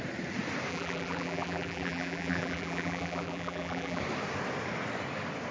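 Small sea waves breaking and washing up a sandy beach in a steady surf wash that swells and eases.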